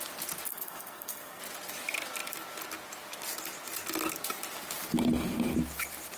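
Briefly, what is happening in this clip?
Scattered sharp metal clicks and light knocks of steel hand tools being handled.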